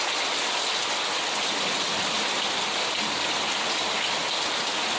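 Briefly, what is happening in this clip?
Heavy rain falling steadily, with scattered close taps of drops striking nearby surfaces.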